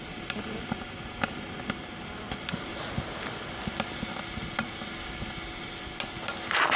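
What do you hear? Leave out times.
Tortilla chips shaken out of a crinkly foil snack bag.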